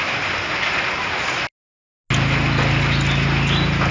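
Close-miked chewing and mouth sounds of eating grilled chicken, with faint wet clicks over a steady hiss. The sound cuts out completely for about half a second near the middle.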